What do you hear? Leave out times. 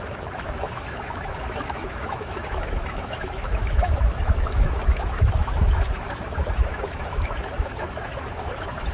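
Shallow mountain stream running over flat bedrock and between boulders: a steady rush and trickle of water.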